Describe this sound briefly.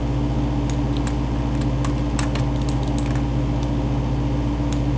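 Computer keyboard keys and mouse buttons clicking now and then as keyboard shortcuts are tapped, scattered single clicks over a steady low hum.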